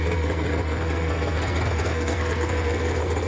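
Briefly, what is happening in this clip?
1999 Arctic Cat Thundercat 1000 snowmobile's three-cylinder two-stroke engine idling steadily on its stock exhaust, freshly started and warming up.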